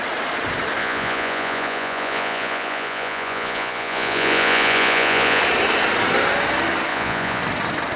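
Street traffic: a motor vehicle's engine running, with a noisy swell about three and a half seconds in that eases off again a few seconds later as traffic passes close.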